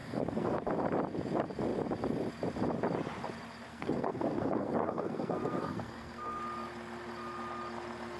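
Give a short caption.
JCB skid steer's diesel engine running and revving under load as it lifts a loaded bag off its pallet forks and backs away.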